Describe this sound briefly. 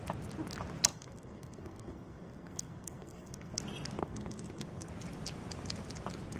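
Six-week-old kitten eating kitten kibble from a porcelain saucer: irregular small crunches and clicks.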